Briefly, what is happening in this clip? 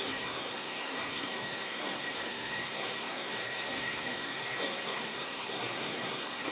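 Komori Sprint single-colour sheet-fed offset press running, a steady hissing mechanical noise with a thin high whine that drops out now and then.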